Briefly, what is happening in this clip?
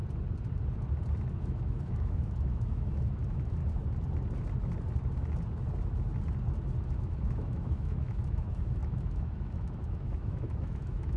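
Car driving, heard from inside the cabin: a steady low rumble of engine and road noise.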